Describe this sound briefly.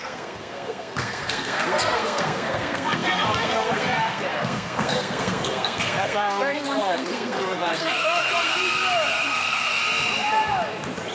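Basketball game sounds in a gym: a ball bouncing on the hardwood floor as players dribble, with spectators talking.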